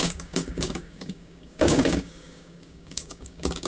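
Handling of latched metal briefcase-style trading-card box cases: a run of light clicks and taps, with one louder knock about two seconds in.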